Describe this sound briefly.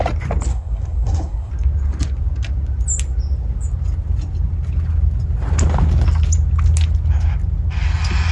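Birds at a backyard feeder: a few short, high chirps and a brief whistled note, with scattered faint clicks and taps, over a low steady rumble.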